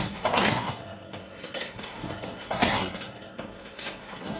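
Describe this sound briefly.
Old platen letterpress machine running at a steady pace.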